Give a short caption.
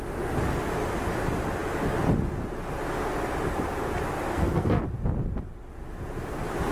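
Wind buffeting the microphone in irregular gusts over the wash of the open sea.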